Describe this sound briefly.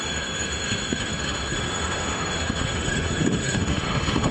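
Freight train's wagons rolling past at close range.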